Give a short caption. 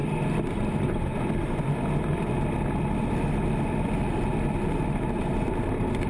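Harley-Davidson Sportster's V-twin engine running steadily at cruising speed, recorded on board the moving motorcycle, with a steady rush of wind noise over the microphone.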